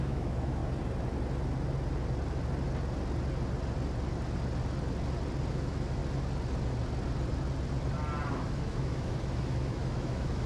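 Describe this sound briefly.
Large barn ventilation fans running, a steady low motor hum. A few short calls or voices cut through it now and then.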